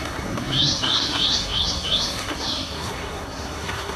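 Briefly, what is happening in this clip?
A bird calling in quick runs of short, high, downward-slurred notes.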